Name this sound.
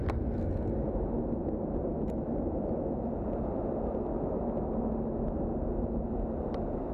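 traffic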